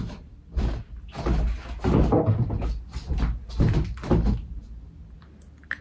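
Footsteps across a bedroom floor and a closet door being opened, heard as a run of irregular knocks and thuds over a few seconds, then a few faint small clicks near the end.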